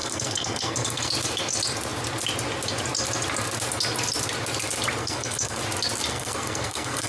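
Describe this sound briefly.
Desi ghee heating and melting in a steel kadhai, with scattered small crackles and pops over a steady low hum.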